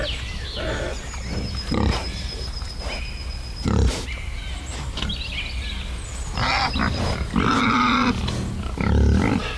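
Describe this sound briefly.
Wild boar piglets grunting and squealing.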